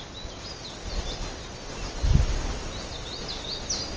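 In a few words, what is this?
songbird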